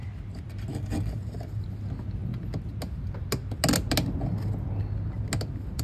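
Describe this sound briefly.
Hand tools and metal engine parts clinking and knocking while the EGR cooler bolts are worked on. Scattered sharp clicks come a few at a time.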